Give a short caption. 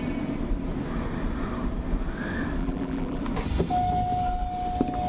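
Kita-Osaka Kyuko 9000 series subway train running through a tunnel, heard from inside the car: a dense, steady rumble of wheels and tunnel mixed with loud air-conditioning noise.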